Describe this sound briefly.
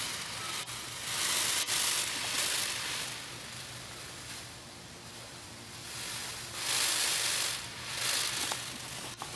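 Peacock shaking its fanned train in courtship display.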